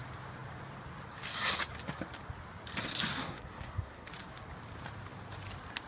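A dog being taken out of a wheelchair harness: scattered clicks and jingles of buckles and metal fittings, with two louder scuffing, rustling noises about a second and a half and two and a half seconds in.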